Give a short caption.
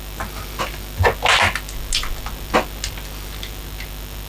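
Irregular clicks and light clatter of test leads being handled: plastic banana plugs and alligator clips knocking against each other and the workbench.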